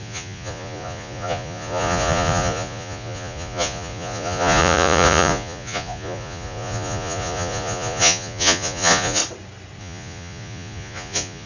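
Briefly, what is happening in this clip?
Brother PQ1500S straight-stitch sewing machine sewing quilting lines through a thick layered cloth pad, in short runs that start and stop.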